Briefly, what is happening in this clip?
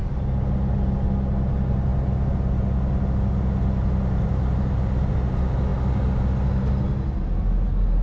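Semi truck's diesel engine running steadily as the grain truck drives along a gravel road.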